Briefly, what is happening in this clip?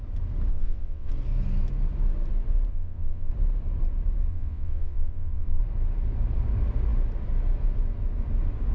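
Car engine and road rumble heard from inside the cabin, a steady low rumble as the car pulls away from a stop and drives on.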